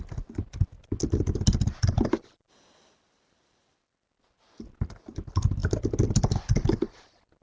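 Typing on a computer keyboard: two short bursts of quick key clicks, the second starting about halfway through.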